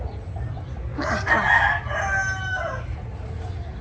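A rooster crowing once, starting about a second in and lasting about a second and a half, its last part drawn out and falling slightly, over a steady low rumble.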